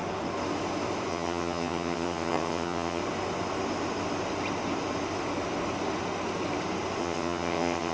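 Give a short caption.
Boeing 747-400 taxiing, heard from inside the passenger cabin: the steady noise of the jet engines at taxi power mixed with cabin air, with faint steady whine tones.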